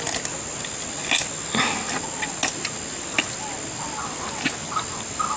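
A few sharp, isolated clicks and snips, the loudest about one and a half seconds in and another near the middle, as a hooked fish is worked free of a fishing line by hand. Faint short chirps sound in the background.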